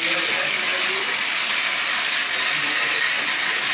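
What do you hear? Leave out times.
Lego robot's small drive motors and plastic gear trains running steadily as the robot turns and shifts in place.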